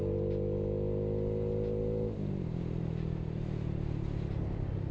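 Motorcycle engine running hard, its note creeping up in pitch, then dropping suddenly about two seconds in and running on steadily at the lower pitch.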